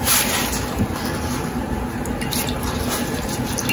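Mostly quiet, with a short paper rustle about a third of a second in. Near the end come faint drips and splashes as a folded paper towel is dipped into a bowl of water to wet it.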